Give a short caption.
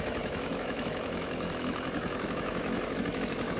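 1985 Evinrude 5 hp two-stroke outboard engine running steadily with its cowling off.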